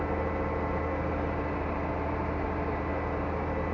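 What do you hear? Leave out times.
Zetor 12145 tractor's six-cylinder diesel engine running steadily under load while dragging a field leveller, heard inside the cab. It is a deep, even drone with a thin, steady whine above it.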